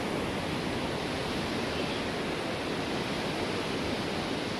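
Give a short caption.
A fast-flowing river rushing steadily through a ravine, an unbroken loud wash of water noise.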